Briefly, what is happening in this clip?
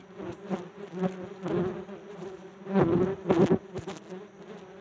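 Yellow jackets buzzing around the phone, a steady insect drone that swells loud each time a wasp flies close past the microphone, several times over. A few sharp clicks are heard as well.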